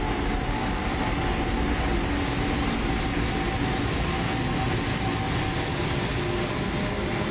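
JR Freight Class EF510 electric locomotive hauling a container freight train through a station: a steady, even rumble of wheels on rail with a few humming tones over it.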